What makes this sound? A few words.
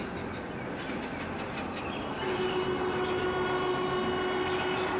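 horn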